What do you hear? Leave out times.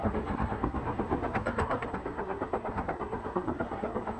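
LMS Stanier Duchess-class four-cylinder 4-6-2 steam locomotive working a passenger train, with rapid, even exhaust beats over the rumble of the train.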